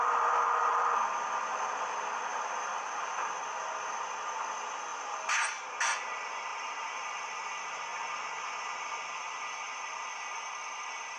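DCC sound recording of a Class 70 diesel locomotive's engine running at a standstill, played through a small megabass speaker inside a Bachmann OO-gauge model. The engine sound steps down a little under one and a half seconds in, then runs steadily, with two short sharp sounds about five and a half seconds in, half a second apart.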